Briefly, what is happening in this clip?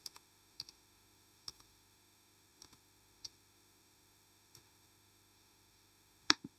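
Computer keyboard keys clicking as card details are typed in.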